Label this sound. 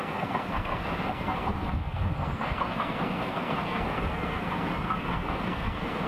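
steam locomotive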